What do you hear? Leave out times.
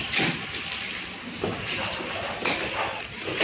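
Scissors cutting plastic packing straps and tape on a cardboard refrigerator box, with several sharp snaps and knocks and rustling of the cardboard.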